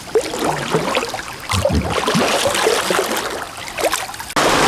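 River water trickling and gurgling around a kayak, with small splashes and a low thump about two seconds in. Near the end it switches abruptly to the steady rush of faster-flowing current.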